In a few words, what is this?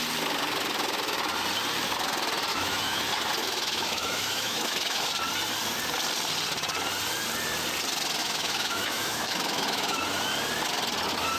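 wood chipper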